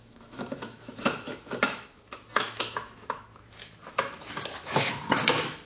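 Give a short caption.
Plastic fuel door cover clicking and knocking against a Camaro's fuel door as it is worked on by hand and snapped into place: a scattered series of sharp clicks.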